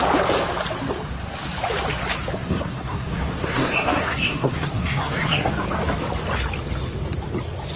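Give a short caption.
Rubber boots wading through a shallow stream, water sloshing and splashing with each step.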